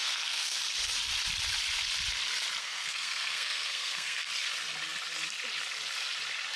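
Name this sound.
frying fish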